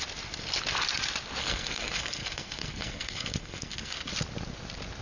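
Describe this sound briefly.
Small feather-stick fire crackling and popping, with the rustle and crackle of a bundle of thin dry twigs being laid over the flames.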